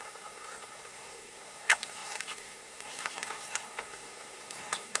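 Light clicks and taps of a paint marker tip and fingers on a hard plastic action figure during painting, the sharpest tap about two seconds in and a cluster of smaller ones after it, over a faint steady hum.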